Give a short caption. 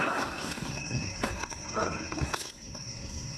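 Night insects chirring steadily at a high pitch.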